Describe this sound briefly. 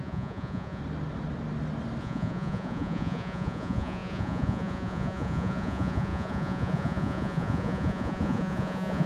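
V/Line VLocity diesel multiple unit drawing into the platform.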